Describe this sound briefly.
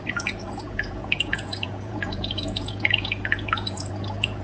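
Water dripping and bubbling.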